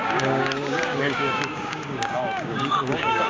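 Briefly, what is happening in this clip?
Several young footballers shouting and cheering at once, celebrating a goal.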